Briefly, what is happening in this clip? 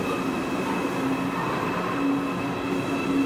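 Deutsche Bahn ICE electric train moving past close along the platform: a steady rolling rumble with a steady high-pitched whine on top and a lower hum that comes and goes.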